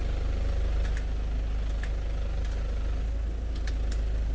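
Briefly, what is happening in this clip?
Hyundai County minibus engine idling with a steady low rumble, with the cabin's heater/AC blower fan running.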